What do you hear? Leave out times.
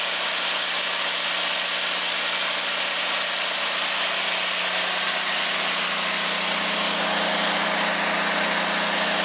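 Cummins QST30 V12 diesel engine of a 750 kW standby generator set running steadily and loudly, a constant even drone with no change in speed.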